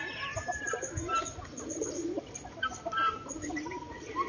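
Chickens clucking among a mixed flock of yard birds, with short scattered calls overlapping.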